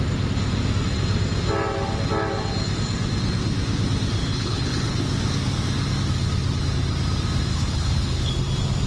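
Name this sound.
diesel locomotive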